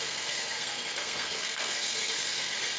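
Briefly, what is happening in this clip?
A motor or engine running steadily.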